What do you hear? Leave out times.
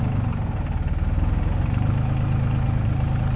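Compact farm tractor's engine running steadily as its front loader carries and sets down a heavy log.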